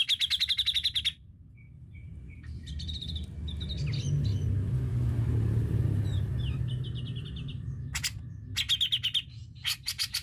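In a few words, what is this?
bulbul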